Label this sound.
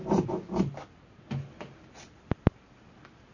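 scissors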